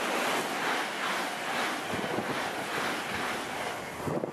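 Electric multiple-unit train passing at speed on the near track: a loud rush of wheel and air noise, loudest about half a second in and dying away near the end, with wind buffeting the microphone.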